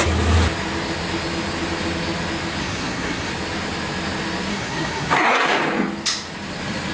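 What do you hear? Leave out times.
A pickup truck's engine running steadily at idle.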